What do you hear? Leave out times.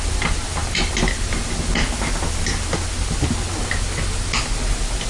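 Irregular light clicks and clinks of metal buckle and snap hardware on a leather motorcycle saddlebag as its lid is strapped and buckled shut.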